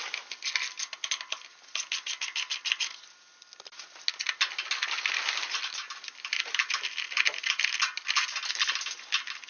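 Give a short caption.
Hand ratchet clicking rapidly as it backs off the nuts holding the engine's air-intake cover.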